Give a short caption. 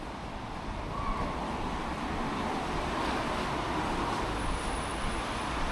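Road traffic passing on a city street: a steady rush of tyres and engines.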